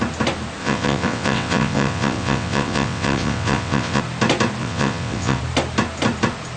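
A quick, irregular run of sharp clicks and taps, several a second, over a low steady hum; the clicking stops shortly before the end.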